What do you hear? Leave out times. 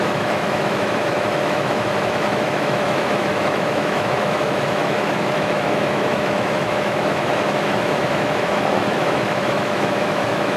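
Helicopter cabin noise in flight: the engine and rotors make a steady rushing drone with a constant tone held through it.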